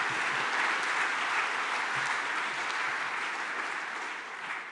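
Audience applauding steadily, then dying away over the last second or so.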